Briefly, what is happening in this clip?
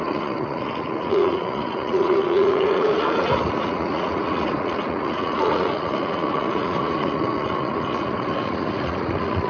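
Sur-Ron X electric dirt bike ridden slowly: the motor's whine slides up and down in pitch with speed over tyre and wind noise. The bike is running on bearings its owner calls noisy.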